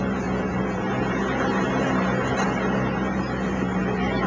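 Motorboat engine running at a steady speed, an even drone with no change in pitch.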